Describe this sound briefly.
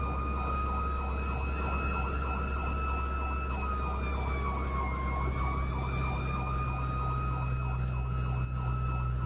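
Fire engine responding with its siren wailing, the pitch sliding slowly up and down, over the low drone of the truck's engine.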